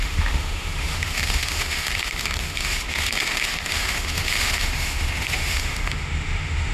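Water splashing and sloshing, a crackly spatter over a steady low rumble.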